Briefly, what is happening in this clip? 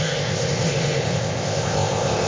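Daihatsu Taft Hiline's engine working under load on a slippery off-road track.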